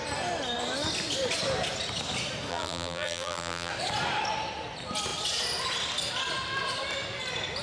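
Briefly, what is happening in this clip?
Basketball game in a large gym: a continuous mix of spectators' and players' voices echoing in the hall, with a basketball being dribbled on a hardwood court and a few short high squeaks.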